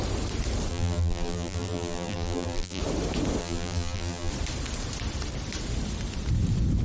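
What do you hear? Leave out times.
Rainstorm ambience.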